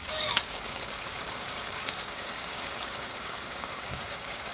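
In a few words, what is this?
rooster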